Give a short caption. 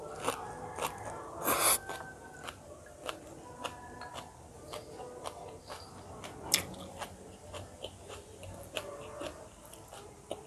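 Close-up mouth sounds of a person eating rice, braised fish and raw herbs: chewing and biting, with scattered sharp clicks.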